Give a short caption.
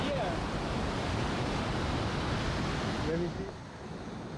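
Rushing water of a fast stream and a nearby waterfall, a loud, steady noise.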